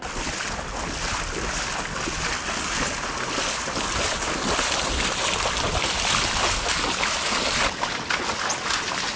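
Strong wind buffeting the microphone over breaking surf, a heavy low rumble with a steady rushing hiss that comes in suddenly just after the start. A few light clicks sound in the second half.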